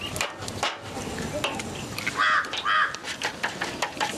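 A crow cawing twice, about two and a half and three seconds in, the loudest sounds here. Underneath, scattered sharp clicks and taps of eggs being cracked into a steel plate.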